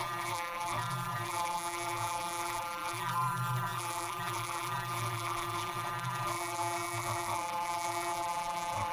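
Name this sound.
chainsaw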